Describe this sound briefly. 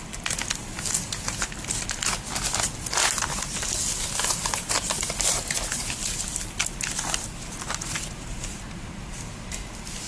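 A paper envelope and the clear plastic wrapping of small keychains being handled and unfolded by hand: irregular rustling and crinkling with sharp crackles throughout.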